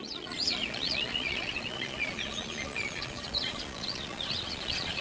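Many small birds chirping at once: a faint, dense chorus of short high chirps and trills.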